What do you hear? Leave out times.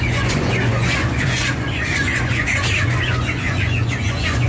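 Broiler chickens squawking and chirping densely over a steady low hum.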